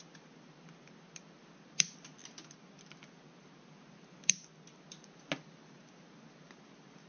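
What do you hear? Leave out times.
Flush side cutters snipping off excess component leads on the solder side of a circuit board.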